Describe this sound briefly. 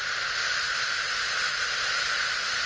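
A steep woodland waterfall cascade rushing in a loud, steady stream of white water.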